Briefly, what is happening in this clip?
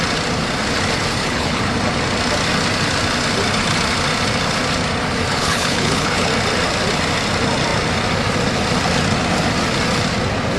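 Large bus engine idling steadily at close range, with a few short hisses.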